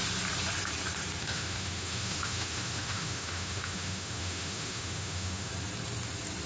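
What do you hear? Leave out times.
Chopped vegetables sizzling in hot butter in a kadai while a metal spoon stirs and tosses them. A few sharp clicks come from the spoon knocking against the pan.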